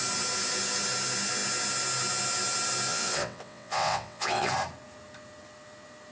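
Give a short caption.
CNC router's axis drive motors whining as the spindle head is jogged into position over the workpiece.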